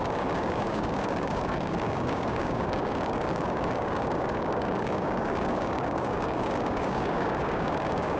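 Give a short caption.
Steady wind rushing over the microphone, an unbroken deep rushing noise with no gusts or breaks.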